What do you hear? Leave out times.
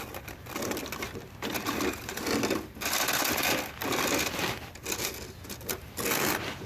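Plastic toy plow truck pushed through thin snow on pavement, its plow blade scraping and snow crunching in irregular bursts.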